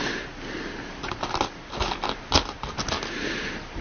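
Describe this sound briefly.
Loose plastic LEGO bricks clicking and clattering as hands rummage through a pile of pieces: a string of sharp little clicks between stretches of soft shuffling.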